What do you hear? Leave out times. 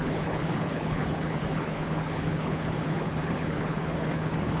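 Electric-hauled passenger train of Corail carriages rolling away out of the station: an even wheel-and-rail rumble over a steady low hum, fading slowly as it goes, with a few light clicks from the track.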